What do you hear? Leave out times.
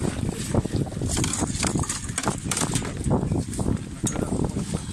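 Nylon fishing net being handled and cut by hand in a small boat: rustling with many small clicks and ticks.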